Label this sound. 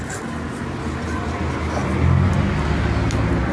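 vehicle engine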